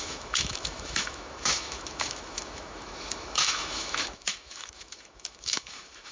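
Dry, dead branches snapping off a pine trunk as they are broken by hand: about eight sharp cracks at irregular intervals, the loudest a little under three and a half seconds in.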